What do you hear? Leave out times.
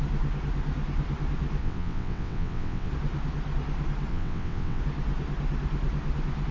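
Steady white noise, heavy in the low end.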